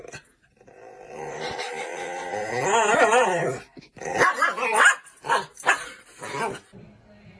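Small black-and-white dog vocalizing at hands waved in its face: one long cry with a wavering pitch that builds over about three seconds, then a string of shorter, choppy cries.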